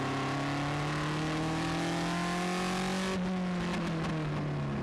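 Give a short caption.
Seven-style open track car's engine heard from the cockpit at speed on a circuit.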